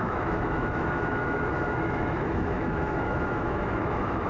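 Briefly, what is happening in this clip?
Kintetsu 2610-series electric train car Mo 2614 running at speed, heard from inside: a steady, loud rumble of wheels on rail with a high, steady whine.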